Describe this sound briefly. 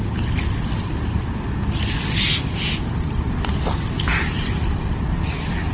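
Small river waves lapping and splashing at the bank in short bursts.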